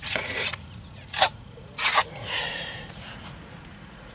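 A hand trowel scrapes and spreads wet cement base coat onto a masonry wall in three short strokes, the last about two seconds in.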